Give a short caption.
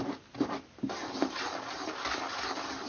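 Toilet brush scrubbing a porcelain toilet bowl in sudsy cleaner water.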